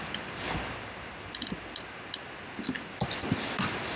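Computer keyboard keys clicking in short, irregular runs of taps as a short line of code is typed and entered.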